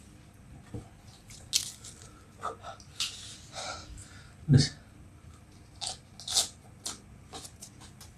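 Close-up chewing and biting of crisp raw vegetables: irregular crunches and mouth sounds, the loudest crunch about four and a half seconds in.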